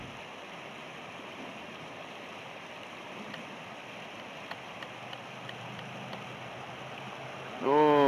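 Water gushing steadily from the discharge end of a diver's sediment-vacuum hose and splashing onto grass. The water is carrying sediment sucked from the floor of a potable water tank.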